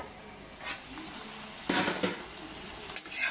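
Drumstick and tomato curry sizzling in a pan, with a steel spoon scraping and stirring it in about five quick strokes; the tomatoes have cooked down soft.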